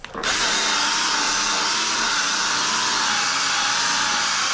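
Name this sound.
polisher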